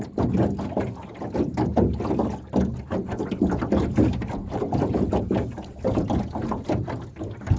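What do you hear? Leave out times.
Small boat on a breezy lake.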